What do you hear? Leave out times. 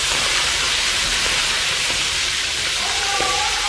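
Whole frogs deep-frying in hot oil in a wok.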